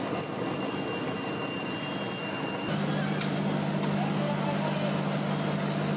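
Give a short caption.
Engines running steadily with a low hum, typical of fire apparatus on scene, under voices.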